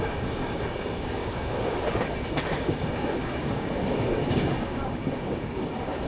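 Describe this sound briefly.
Passenger express train running, heard from an open coach door: a continuous rumble of wheels on the rails, with irregular clicks over rail joints and points and a steady high whine over it.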